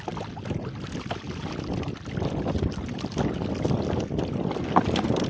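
Wind buffeting the microphone over choppy water slapping and splashing against a small wooden jukung (outrigger canoe) as it is paddled, getting a little louder about two seconds in.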